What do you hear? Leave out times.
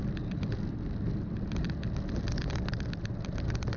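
Wind buffeting the microphone while a mountain bike rolls down a gravel road, its tyres crunching over loose stones and the bike rattling and clattering on the rough surface.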